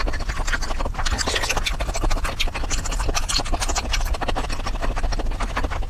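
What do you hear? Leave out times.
Close-miked chewing and biting of a sauce-coated octopus tentacle.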